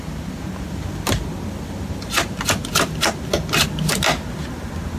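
A deck of tarot cards shuffled by hand: one sharp snap, then a quick run of about eight clicks, roughly four a second, as packets of cards are dropped from one hand into the other.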